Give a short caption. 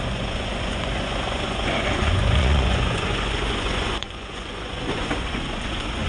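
Toyota Fortuner 4x4 engine running at low revs as the vehicle crawls over rocks, under a steady rushing hiss.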